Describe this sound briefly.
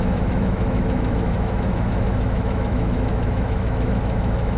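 Diesel engine of a Tadano 180G-5 all-terrain crane running steadily under the lift.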